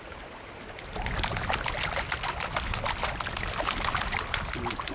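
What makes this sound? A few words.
fish splash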